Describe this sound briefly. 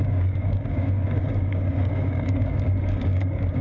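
Steady low rumble of wind and road vibration picked up by a seat-post-mounted GoPro Hero 2 in its housing while the bicycle rides along a wet paved path.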